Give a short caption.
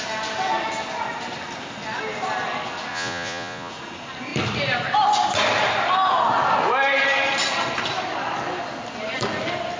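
Indoor soccer match in a large echoing hall: a ball kicked and thudding a few times, sharp impacts standing out, with players and spectators shouting in between.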